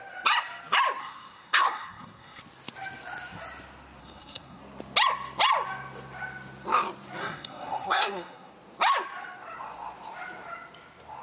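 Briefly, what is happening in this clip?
Samoyed puppy barking and yipping, about eight sharp high barks in loose clusters, with whiny yips between them: the talkative 'chatter' of a puppy trying to get another dog to play.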